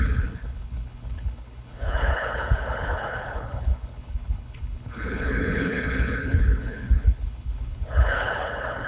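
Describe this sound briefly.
A woman breathing slowly and deeply as a mindfulness settling exercise.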